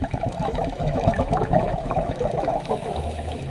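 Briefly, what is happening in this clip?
Scuba diver's exhaled bubbles rushing from the regulator, heard underwater.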